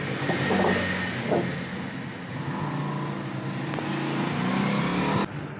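A steady engine hum, with two brief scrapes of plywood boards about one and one and a half seconds in. The background noise cuts off abruptly near the end.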